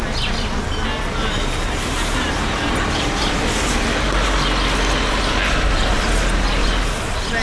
Ohlauer Str., Kreuzberg, Berlin - protests for refugees
ongoing protests and support for refugees in a nearby school. street ambience without cars, instead people are sitting around talking.
(log of the aporee stream, ifon4/tascam ixj2, primo em172)